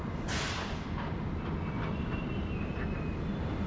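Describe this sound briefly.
Hyderabad Metro electric train running at an elevated station, with a steady rumble.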